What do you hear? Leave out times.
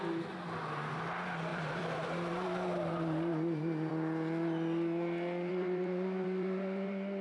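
Peugeot 106 racing car's four-cylinder engine revving hard through hairpins, its pitch climbing under acceleration and falling back at lifts and gear changes. Several passes cut together.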